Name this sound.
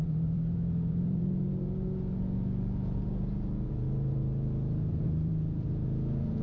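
car engine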